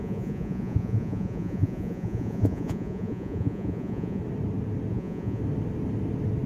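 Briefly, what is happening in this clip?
Steady low drone of noise inside a jet airliner cabin.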